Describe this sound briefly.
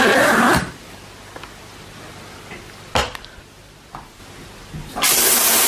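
A string of short, separate household sounds from getting ready at home.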